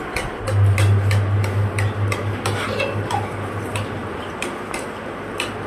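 Steady light mechanical ticking, about two to three ticks a second, over a low hum that comes in about half a second in.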